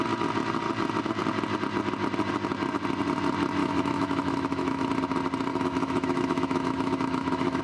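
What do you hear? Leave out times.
Suzuki DT-40 two-stroke outboard running steadily on the trailered skiff.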